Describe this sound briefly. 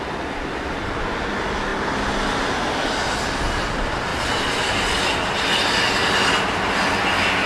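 Road traffic driving past.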